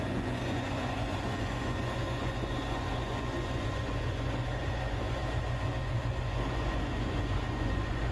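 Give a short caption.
The SNCF V5 rail-inspection vehicle running past close by, its diesel engine a steady low hum.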